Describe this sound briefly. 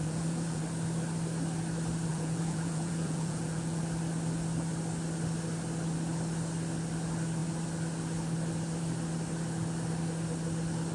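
Heavy machinery at an offshore worksite droning steadily: an even low hum with a faint high whine above it.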